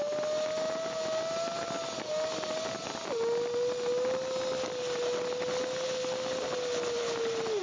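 A Fiat car's engine and drivetrain running at speed, heard from under the car with road and wind noise; the pitch holds steady, steps down abruptly about a third of the way in, then falls away near the end and starts to climb again.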